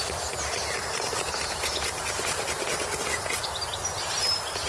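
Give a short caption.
A hand-held stone flake cutting and scraping a thin peeled wooden stick, giving irregular light clicks and scrapes of stone on wood.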